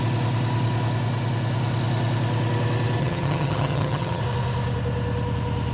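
2002 Subaru WRX's turbocharged 2.0-litre flat-four idling steadily with the hood open: an even, low pulsing rumble.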